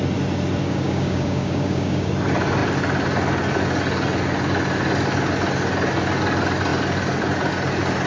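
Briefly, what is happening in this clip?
Borewell drilling rig and its ELGi PG 1200S-330 air compressor running at a steady, loud engine note.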